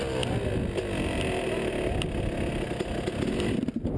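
2005 Yamaha YZ250's two-stroke single-cylinder engine running under way, its note falling over the first half second and then holding fairly steady at moderate revs.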